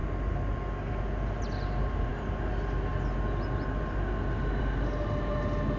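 CFL class 4000 Bombardier electric locomotive approaching with its train of double-deck coaches: a steady rumble carrying a few thin, steady whining tones, growing slightly louder as it comes closer.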